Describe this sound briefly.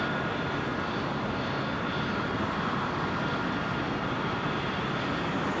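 Boeing C-17 Globemaster III's four Pratt & Whitney F117 turbofan engines running at low power as the jet rolls slowly along the runway after landing.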